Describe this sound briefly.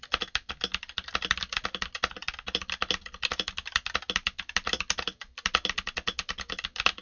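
Fast, continuous typing on a Redragon K530 Pro budget mechanical keyboard fitted with switch pads, lubed Redragon Brown tactile switches and OEM-profile double-shot ABS keycaps: a dense, unbroken stream of keystrokes.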